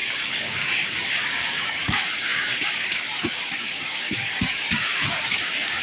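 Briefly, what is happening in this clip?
Cleaver blade scraping the scales off a giant grouper on a wooden board.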